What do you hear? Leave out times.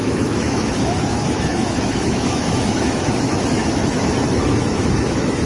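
Surf breaking and washing up a beach: a steady, even rush of waves.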